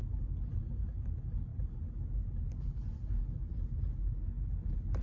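Car cabin noise while driving: a steady low rumble of road and engine noise that cuts off suddenly about four and a half seconds in, leaving only a faint low hum.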